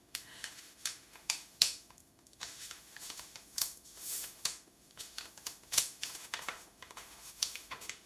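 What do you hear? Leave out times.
A small plastic instant-noodle seasoning packet crinkling in the hands as it is handled, in irregular sharp crackles.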